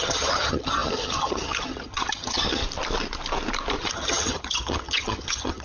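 Close-up eating sounds: biting and chewing braised pork ribs, with many irregular sharp crunchy clicks and wet mouth sounds.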